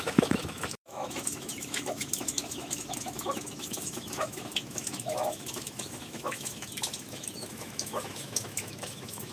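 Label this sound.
bird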